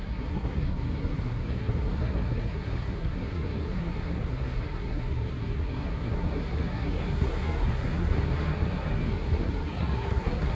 Hsinchu Station - Traffic noise
Train traveling through, From the underpass towards the oppositeSony, PCM D50 + Soundman OKM II
Hsinchu City, Taiwan, 24 September 2013